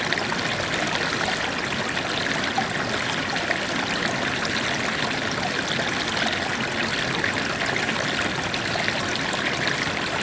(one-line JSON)
{"title": "Rte de Lovettaz, Saint-Jean-d'Arvey, France - La Doriaz", "date": "2014-03-14 16:00:00", "description": "A l'écoute de ce petit torrent de montagne qu'est la Doriaz .", "latitude": "45.60", "longitude": "5.98", "altitude": "589", "timezone": "Europe/Paris"}